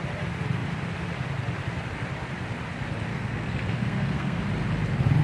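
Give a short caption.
Outdoor roadside ambience: vehicles passing on the highway.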